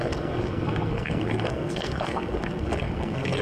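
Gentle water lapping around a small inner-tube float, a low steady wash with scattered faint ticks.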